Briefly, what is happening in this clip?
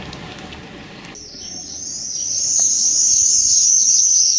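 A steady rushing background noise.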